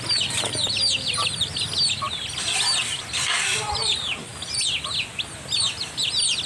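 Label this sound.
quail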